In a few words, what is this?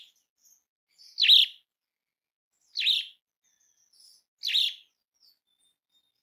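starling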